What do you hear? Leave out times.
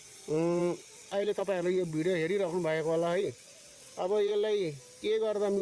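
Steady hiss of water jetting out of a cut black plastic water pipe, with a person's voice in phrases of fairly level, held pitch over it; the voice is the loudest sound.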